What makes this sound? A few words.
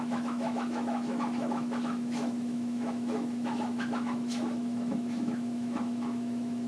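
dog claws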